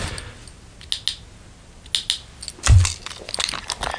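Sharp clicks and taps close to the microphone, from props being handled, mostly in quick pairs about a second apart, with a duller thump just before three seconds in.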